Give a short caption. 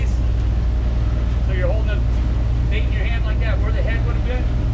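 Steady low drone of a large fishing party boat's machinery running.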